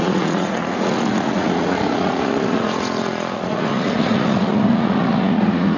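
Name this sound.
race car engines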